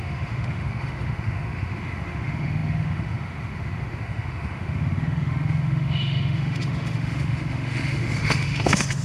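A motor vehicle's engine running steadily as a low hum, growing louder about halfway through. Near the end come a few sharp clicks and a brief high chirp.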